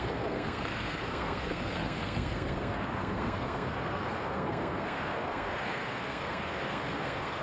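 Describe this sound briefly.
Loud, steady rush of freefall wind buffeting the camera microphone during a tandem skydive.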